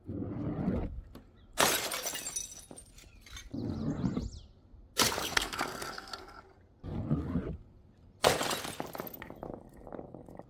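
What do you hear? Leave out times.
Glass bottles shattering one after another, about a dozen breaks each with a sharp crash tailing off into tinkling fragments.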